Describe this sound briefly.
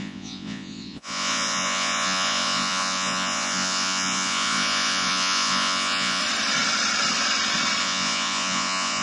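Cordless battery-powered pressure washer: its pump motor runs with a steady, fast-pulsing hum.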